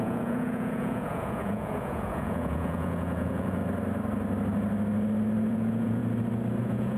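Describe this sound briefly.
Scania R500's V8 diesel engine pulling away and accelerating, its pitch rising and falling again through several gear changes.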